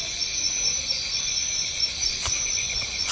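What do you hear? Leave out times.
Chorus of insects trilling: several steady high trills at different pitches, one of them pulsing rapidly, over a faint low rumble.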